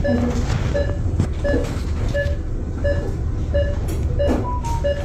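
Operating-theatre patient monitor giving its short pulse beep, evenly about one and a half times a second, each beep marking a heartbeat picked up by the pulse oximeter, over a steady low room hum.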